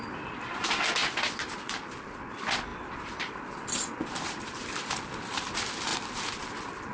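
Packaging being handled by hand: crinkles, rustles and light knocks from a power cord and a thin white protective wrap being lifted out of a cardboard box's moulded pulp tray. A dense cluster of crinkles comes about a second in, then scattered ones.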